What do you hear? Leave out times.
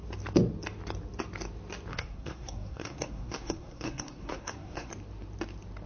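Close-miked chewing of a mouthful of sushi roll.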